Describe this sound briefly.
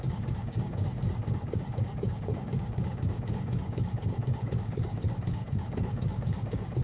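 Small wooden motorboat's engine running steadily under way, a constant low, evenly pulsing chug.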